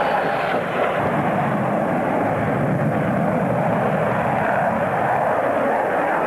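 Jet engines of a Su-47 Berkut flying past overhead: a steady, loud rushing noise with no clear tone.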